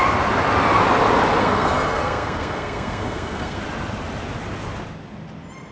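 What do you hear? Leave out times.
Busy city road traffic: a dense steady rush of passing vehicles.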